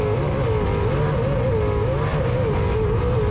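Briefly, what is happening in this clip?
Race jet boat's engine running hard at high speed, heard onboard.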